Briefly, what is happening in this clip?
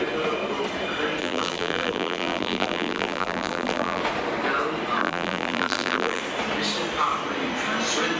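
Passenger multiple-unit train running past on the station tracks, a steady rumble of wheels and running gear with some clickety-clack over the rail joints. Voices are heard faintly in the background.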